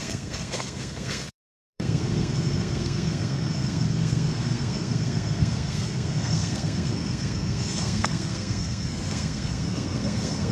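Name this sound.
ambience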